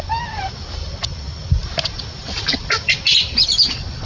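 Baby macaque calling while its mother holds it down: one short squeak that rises and falls about half a second in, then a flurry of shrill squeals near the end, the loudest part. A few sharp clicks fall in between.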